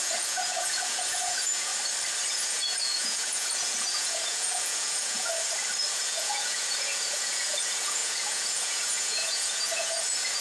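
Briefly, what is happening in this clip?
Electric soap extruder running: a steady whirring hiss with faint high steady tones.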